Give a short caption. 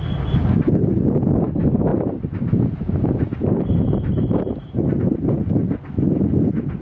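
Gusting wind buffeting the microphone.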